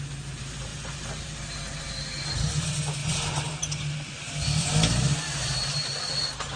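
Solid-axle-swapped Toyota Tacoma's 3RZ four-cylinder engine running under load as the truck crawls over rocks, revved up in bursts about two and a half seconds in and again around four and a half seconds in.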